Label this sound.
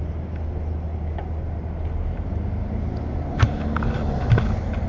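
wind noise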